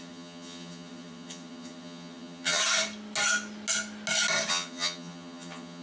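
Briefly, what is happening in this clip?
Wooden spoon scraping and knocking against a frying pan as the last of the meat sauce is scraped out, in two clusters of clattering knocks.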